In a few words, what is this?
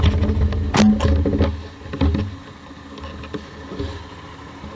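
camera mount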